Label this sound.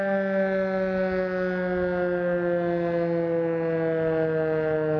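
siren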